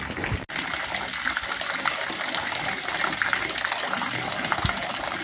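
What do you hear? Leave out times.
Steady rush of running water.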